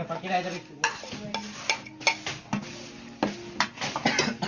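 Metal spoon clinking and scraping against a stainless-steel bowl as spices are spooned onto grapefruit segments, in a run of short, irregular clicks.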